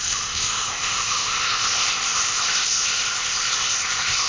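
Steak sizzling inside a George Foreman contact grill: a steady hiss of steam and grease, with one sharp grease pop a little under three seconds in.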